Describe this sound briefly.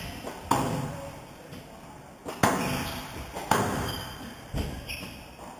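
Squash rally.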